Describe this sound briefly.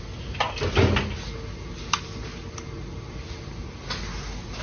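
Clicks and light knocks from a clamp meter and its test leads being handled.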